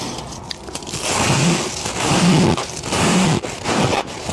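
Freezer frost being bitten and chewed close to the microphone: a loud, dense crunching crackle that comes in surges about once a second.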